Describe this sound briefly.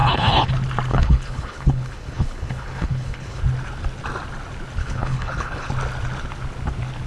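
Sea water sloshing, splashing and bubbling around a swimmer's action camera as it moves underwater and breaks the surface with the swim strokes.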